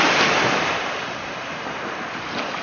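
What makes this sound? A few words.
ocean waves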